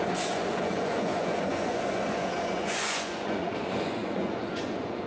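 GB Railfreight Class 66 diesel locomotive, with its two-stroke EMD V12 engine, running past and moving away. Its engine and wheels on the rails make a dense steady rumble, with two short hissing bursts about half a second and three seconds in, and the sound eases off in the second half.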